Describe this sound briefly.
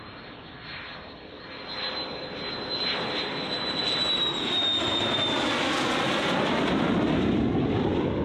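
F-16 fighter jet's engine passing close by.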